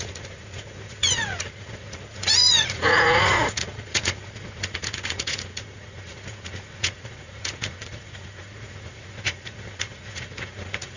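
Cat meowing: three short meows between about one and three and a half seconds in, the first falling in pitch, with many small clicks and rustles as the kittens feed.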